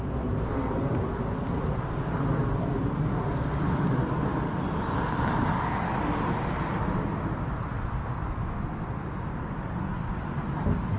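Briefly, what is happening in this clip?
Street traffic.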